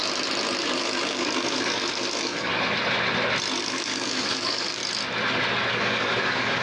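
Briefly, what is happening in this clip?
Wood lathe spinning a square glued-up cherry-and-maple blank while a roughing gouge cuts its corners down toward round: a loud, continuous cutting clatter over the motor's hum.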